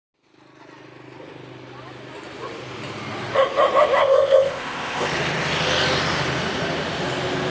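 Street traffic with a motorbike engine running and passing, fading in from silence and growing louder. About three and a half seconds in, a dog barks a few times in quick succession.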